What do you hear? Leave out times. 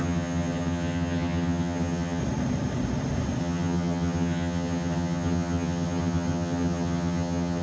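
Cabin noise inside an Embraer ERJ-145 climbing after takeoff: the steady, unbroken drone of its two rear-mounted Rolls-Royce AE3007 turbofans and the rush of air past the fuselage.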